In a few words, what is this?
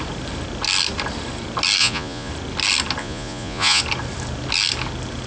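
ratchet wrench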